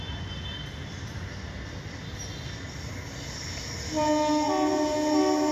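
Horn of an approaching Indian Railways locomotive, sounding a loud, steady chord of several notes that starts about four seconds in, over a low rumble from the approaching train.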